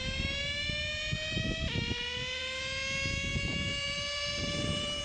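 Small nitro-fuelled glow engine of a radio-controlled car running at high revs with no muffler: a loud, high-pitched buzzing whine. Its pitch climbs steadily, drops abruptly about two seconds in, climbs again, and the sound fades a little near the end.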